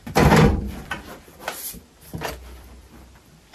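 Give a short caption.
Clunks, knocks and small clicks from the sheet-metal casing of a Rinnai tankless gas water heater as it is opened up to reach the control board. A few louder clatters, with light ticks and pauses between them.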